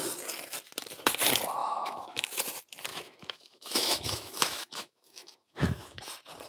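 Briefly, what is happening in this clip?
Packing tape being peeled and torn by hand off a cardboard shipping box, in several rough tearing pulls with short pauses between them. The tape is strong and hard to tear.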